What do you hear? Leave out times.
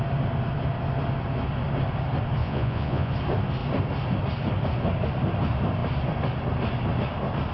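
Loaded covered hopper cars of a grain train rolling past: a steady rumble of steel wheels on rail, with scattered clicks.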